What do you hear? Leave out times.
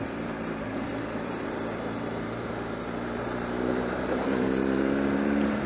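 BMW R1200 GS Adventure's boxer-twin engine running on the road under wind and road noise.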